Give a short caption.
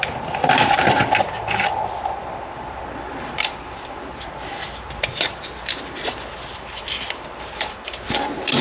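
Irregular light clicks and taps of small plastic and metal parts being handled as the cover of a BMW steering angle sensor is worked open.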